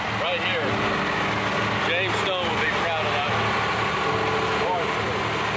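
An engine running steadily at idle, a low droning hum, with voices calling over it a few times.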